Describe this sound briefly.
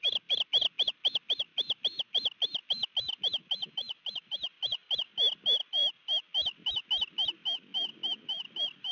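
Osprey calling.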